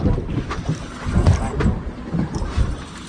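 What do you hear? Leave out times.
Wind buffeting the microphone over water noise around a small boat at sea, with irregular knocks and thumps throughout.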